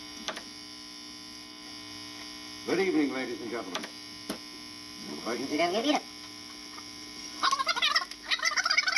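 Voices from a vinyl record of a radio broadcast, played on a modified Stanton turntable through a small workbench amp, come out garbled and warbling, sliding up and down in pitch as the platter speed is changed by hand. There are three bursts, the last the longest. Under them runs a steady mains hum from the ungrounded unit.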